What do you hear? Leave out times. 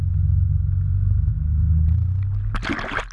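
Sea-Doo jet ski running at speed, a steady engine and pump drone whose pitch wavers as the throttle changes.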